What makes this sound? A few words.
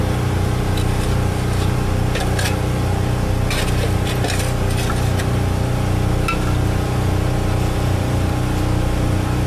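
charcoal briquettes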